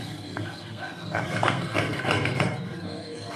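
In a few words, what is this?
spatula stirring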